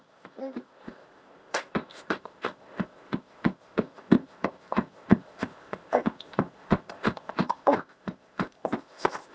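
A hand patting a baby's back in a steady rhythm, about three pats a second, burping him after a feed. A short voice sound at the start and a brief breathy rush near the end.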